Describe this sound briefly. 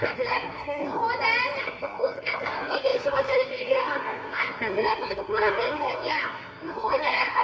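Speech only: a girl speaking continuously into a microphone, amplified over a public-address system.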